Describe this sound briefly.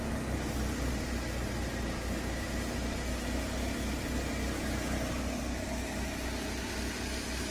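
Fiat 480 diesel tractor running steadily under load while driving a thresher threshing mustard: a continuous mechanical din of engine and spinning threshing drum.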